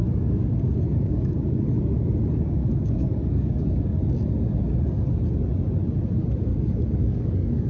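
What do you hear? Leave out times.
Steady low rumble of cabin noise inside an Embraer 190 airliner climbing after takeoff. It is the sound of its twin GE CF34-10E turbofan engines and the airflow past the fuselage, heard from a window seat.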